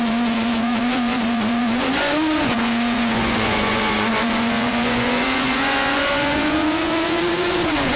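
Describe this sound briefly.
Open-cockpit racing car's engine heard loud from on board, its pitch rising and falling repeatedly as it accelerates and slows for bends, with a few quick dips at gear changes.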